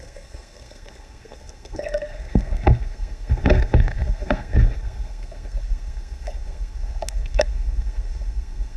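Water sloshing and a low rumble heard through an underwater camera, with a cluster of knocks and splashes between about two and a half and four and a half seconds in, as a striped bass held on a plastic lip grip is worked in the water and released.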